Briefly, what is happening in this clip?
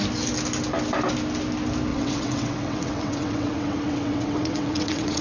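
Small dab accessories being unpacked and handled: packaging rustling and a few sharp clicks and knocks as metal tools and a tool-holder block are set on a tabletop.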